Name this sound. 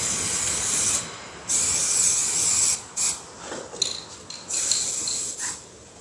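spray can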